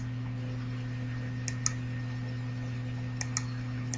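A computer mouse clicked three times as a quick pair of clicks each time, about a second and a half apart, while units are placed in a process-simulation program. A steady low electrical hum runs underneath.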